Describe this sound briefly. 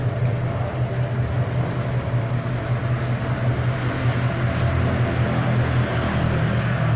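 Ruidcar chassis-noise test rig running, its platforms shaking the car's wheels so that suspension noises can be heard from underneath: a steady low mechanical hum.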